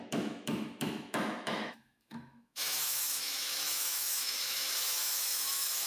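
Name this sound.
hammer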